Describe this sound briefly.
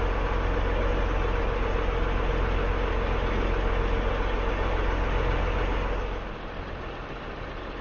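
A boat's engine running steadily.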